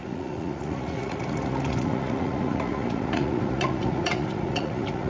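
Metal spoon scraping and knocking against a steel bowl as thick puree is emptied into a steel pan, several sharp clinks over a steady hiss.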